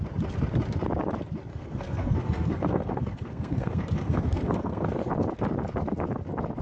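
Strong wind buffeting the microphone in uneven gusts, with a low rumble, on an open boat at sea.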